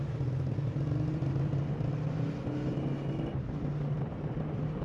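Honda 125 motorcycle's single-cylinder engine running at a steady pace on the move, with wind and road noise.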